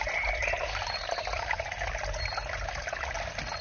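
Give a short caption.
Shallow creek water trickling steadily and faintly, with a few short high chirps now and then.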